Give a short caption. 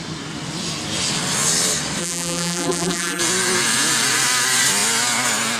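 Twin-shock motocross motorcycles racing on a dirt track, their engines revving up and falling away again and again as the bikes pass.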